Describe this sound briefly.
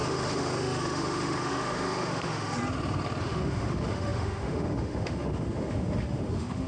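Motorcycle engine running at low speed, heard from the bike itself.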